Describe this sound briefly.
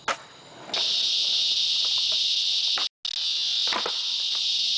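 Skateboard on concrete: wheels rolling, with sharp clacks of board pops and landings at irregular intervals.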